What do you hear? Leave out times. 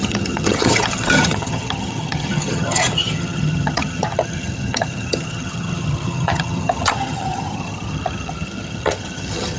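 A distant emergency siren wailing.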